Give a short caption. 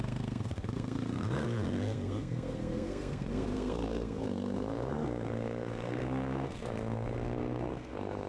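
Suzuki DR-Z400SM's single-cylinder four-stroke engine on a test ride after its first service. It revs up and down repeatedly as it accelerates through the gears, holds a steadier pitch for a while.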